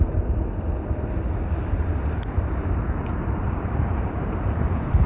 Soundscapes > Urban
A bus passing the recorder in a roundabout. The sound of the bus engine and tires can be heard with some distortion at the middle of the recording. Recorded on a Samsung Galaxy A54 5G. The recording was made during a windy and rainy afternoon in Tampere.
bus, engine, passing